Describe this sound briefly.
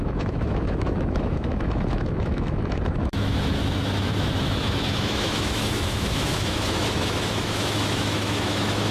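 Wind buffeting the microphone and water rushing past a boat running across open water.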